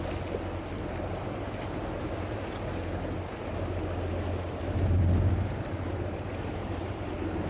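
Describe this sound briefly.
Seaside ambience: steady wind on the microphone over water washing against the rocks.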